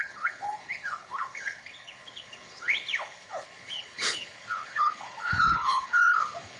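Australian magpie singing: a run of short whistled notes and quick falling glides, turning to a warbling phrase near the end. A sharp click about four seconds in and a brief low thump soon after.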